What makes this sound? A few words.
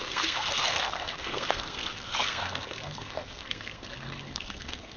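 pouring water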